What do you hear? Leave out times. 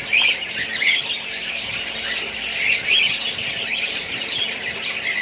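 A flock of budgerigars chattering continuously, many short chirps and squawks overlapping, with a few sharper calls standing out. A faint steady hum lies underneath.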